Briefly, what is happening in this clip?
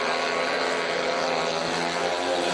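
Two speedway bikes racing, their 500cc single-cylinder methanol engines at full throttle, the pitch rising and falling through the bends.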